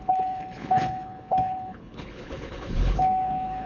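Car's interior warning chime dinging, one clear tone repeating about every 0.6 seconds, as the driver settles in with the door open. About three seconds in the engine starts with a low rumble, and the chime changes to a longer held tone.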